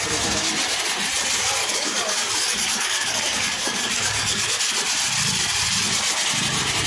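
High-pressure washer jet spraying water onto a car's foam-covered body and wheel: a steady, loud hiss with a fast, even flutter.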